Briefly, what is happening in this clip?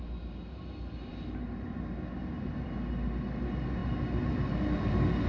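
NR class diesel-electric locomotive NR42 leading a triple-headed freight train toward and past the platform. Its diesel engine drones, growing steadily louder as it draws near.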